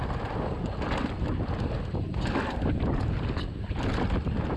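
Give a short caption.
Wind buffeting the camera microphone while a mountain bike is ridden over rough, stony trail, with the tyres rumbling and frequent rattles and knocks from the bike.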